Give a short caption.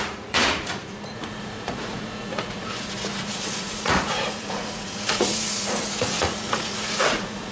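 Metal baking tray knocking and scraping against a deck oven as it is handled and slid in and out: a string of sharp clanks.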